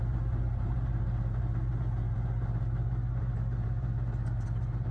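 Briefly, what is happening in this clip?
Small Komatsu bulldozer's diesel engine running steadily while the dozer works a pile of dirt and rock.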